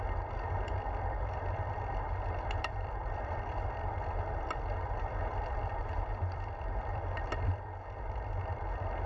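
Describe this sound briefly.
Wind rumbling over the microphone of a handlebar-mounted camera on a moving bicycle, mixed with tyre-on-road noise. A few light clicks or rattles from the bike come through now and then.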